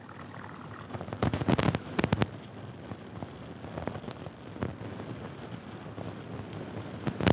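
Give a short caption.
Raindrops hitting the microphone while riding a motorcycle in the rain, making irregular sharp cracks and pops over a steady rush of wind and road noise.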